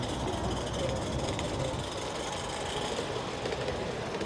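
A 16mm-scale garden railway train running along the track, a steady, fairly quiet noise.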